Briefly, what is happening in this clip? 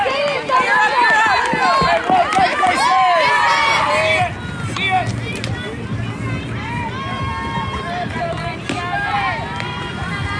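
Players and spectators at a softball game shouting and cheering, many voices at once.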